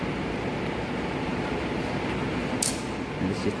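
Steady fan hum in the room, with one short sharp metallic snap about three seconds in as a rubber dam clamp is released with clamp forceps and the rubber dam sheet is pulled off a dental mannequin's teeth.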